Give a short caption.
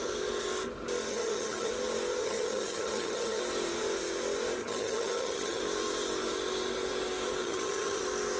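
A few faint knocks.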